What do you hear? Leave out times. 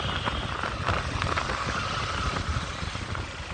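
Motorcycle engine running steadily under way.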